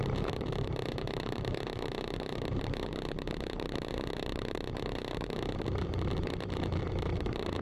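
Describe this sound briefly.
Sport motorcycle engine heard from a handlebar-mounted camera while riding, its note rising and falling with the throttle, under a loud, steady rush of wind and road noise that buries most detail.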